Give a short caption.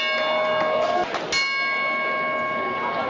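A metal round bell struck several times, each strike ringing on with a steady clanging tone.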